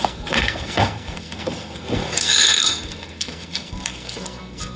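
Plastic personal-blender cup being handled: a few light knocks as the black blade base is fitted on, then a short scraping rasp a little after two seconds in.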